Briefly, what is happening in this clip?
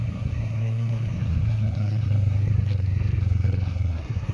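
Heavy Mitsubishi Fuso truck's diesel engine running at low speed with a deep steady rumble as the truck crawls up the climb.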